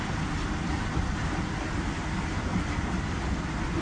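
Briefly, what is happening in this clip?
Commercial front-loading washing machine running its wash cycle: a steady low motor hum as the drum turns a wet load, with a couple of short knocks.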